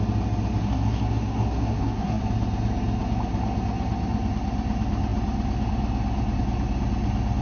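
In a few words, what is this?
washing machine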